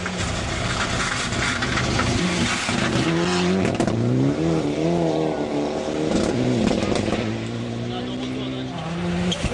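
Rally car engine at full effort on a gravel stage, its pitch rising and falling sharply with throttle and gear changes as the car passes, with a few sharp cracks. Near the end the next car's engine grows louder as it approaches.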